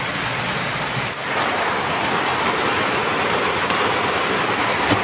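Heavy rain pouring down in a steady, loud hiss, with a single knock near the end.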